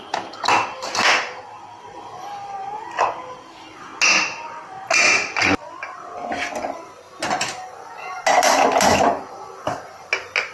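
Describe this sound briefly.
A series of irregular metallic clanks and knocks, some ringing briefly: an aluminium pressure cooker being set on a steel gas stove and its lid put on and locked.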